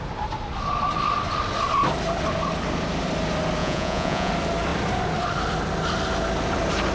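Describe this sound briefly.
Racing kart engine heard from on board at high revs. Its pitch drops as the kart slows for a corner, climbs back as it accelerates, and holds high along the straight. A few sharp knocks break through, over a steady low rumble.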